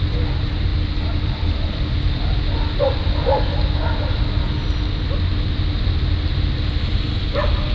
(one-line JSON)
{"title": "Wenhua Rd., Nangan Township - Next to the reservoir", "date": "2014-10-14 17:35:00", "description": "Next to the reservoir, Traffic Sound, Birdsong, Dogs barking", "latitude": "26.15", "longitude": "119.94", "altitude": "28", "timezone": "Asia/Taipei"}